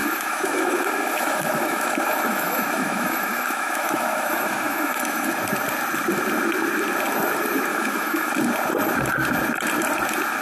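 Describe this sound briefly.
Underwater reef ambience recorded with the camera submerged.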